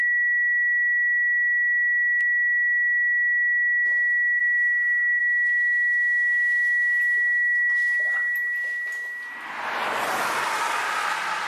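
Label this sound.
sine tone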